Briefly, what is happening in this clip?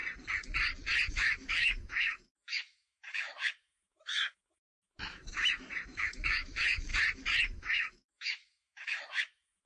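Macaque calls.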